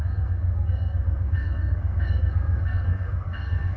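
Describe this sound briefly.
Amtrak passenger train approaching and passing close by.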